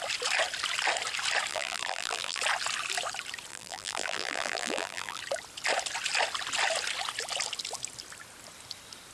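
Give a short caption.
Hands sloshing and splashing in shallow river water while rinsing a gutted fish.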